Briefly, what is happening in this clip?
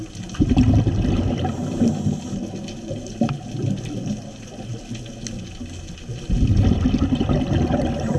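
Scuba regulator exhaust bubbles heard underwater.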